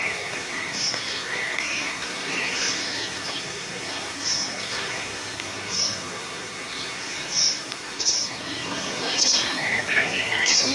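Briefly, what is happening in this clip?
Songbirds chirping and singing over a low steady engine hum from a small motorboat moving slowly along the canal.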